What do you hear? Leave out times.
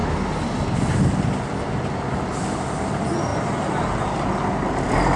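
Diesel buses pulling away and passing one after another, their engines running and accelerating.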